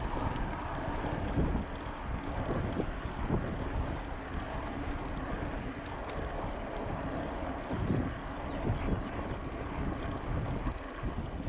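Wind buffeting the microphone of a GoPro riding on a moving mountain bike, over a steady rush of rolling noise with low gusty rumbles.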